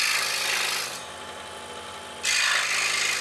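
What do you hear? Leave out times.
DeWalt scroll saw running, its blade cutting short relief cuts into a wooden puzzle.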